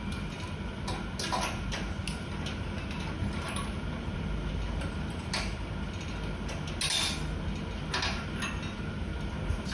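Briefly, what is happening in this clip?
Scattered small clicks and light metal clinks of parts being handled inside an opened gas stove.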